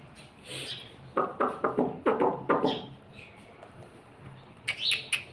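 Ring-necked parakeet chattering: a quick run of short pitched notes about a second in, then a few short high chirps near the end.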